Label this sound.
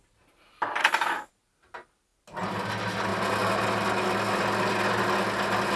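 drill press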